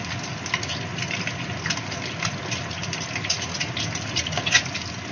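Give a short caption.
Peeled boiled quail eggs frying in hot oil in a wok: steady sizzling with frequent small crackles and pops.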